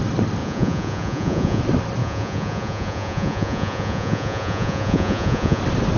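Wind buffeting the camera's microphone: an uneven low rumble that swells and dips in gusts, with a faint steady hum underneath.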